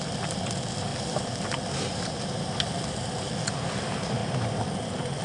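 Beef striploin sizzling as it cooks: a steady hiss with scattered small pops and ticks.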